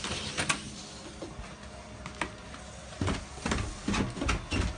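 A door latch clicks twice as the door opens. From a little past halfway, footsteps start going down wooden stairs in a steady rhythm of two to three thuds a second.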